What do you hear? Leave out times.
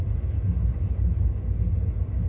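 ICF passenger coach running at speed on the track, heard from inside a closed 3rd AC coach: a steady low rumble of the wheels and bogies, with a few faint clicks.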